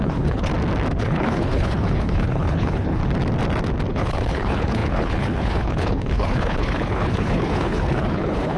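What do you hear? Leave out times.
Steady, loud wind rushing over the microphone of a Hero Honda CBZ 150 motorcycle ridden at cruising speed, with its single-cylinder engine running underneath.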